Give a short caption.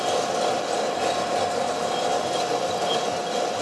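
Two-barrel Probat sample coffee roaster running while roasting a coffee sample: the drum motor and air blower make a steady whirring hum with a constant whine.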